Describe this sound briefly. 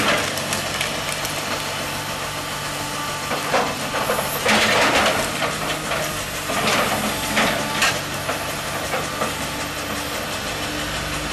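Komatsu PC300LC hydraulic excavator's diesel engine running steadily under load, with repeated loud bursts of roots and wood breaking and soil crunching as the bucket and thumb tear stumps out of the ground.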